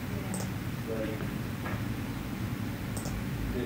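Two faint clicks of a laptop's pointing device, about two and a half seconds apart, over near silence.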